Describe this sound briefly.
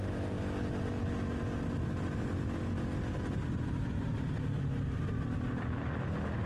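1998 Honda XR650L's single-cylinder four-stroke engine heard from on board while riding at speed, its pitch dropping and climbing again several times as the throttle and gears change.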